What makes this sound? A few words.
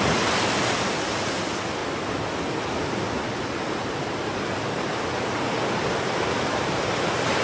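noise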